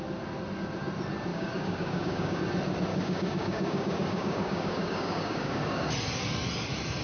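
Alsthom diesel-electric locomotive and its train passing close by: a heavy engine rumble with a fast pulsing beat of about five pulses a second. About two-thirds through it gives way to a hissing rush of steel wheels on the rails, with a faint high squeal near the end.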